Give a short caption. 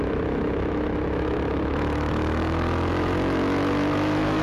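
Motorcycle engine pulling hard as the bike accelerates, its pitch rising gradually and steadily, over a heavy rush of wind and road noise.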